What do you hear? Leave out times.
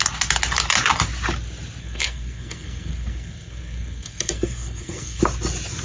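Paper stickers being handled and pressed onto a planner page.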